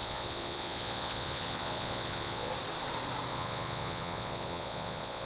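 Steady rain falling, an even high hiss throughout, with faint distant voices underneath.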